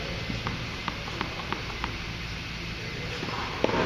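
Tennis ball bounced on an indoor hard court before a serve: five short taps about three a second, over a steady low hum. A louder knock near the end.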